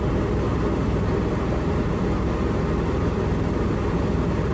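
A van's air conditioner running steadily: an even low hum with a hiss of moving air.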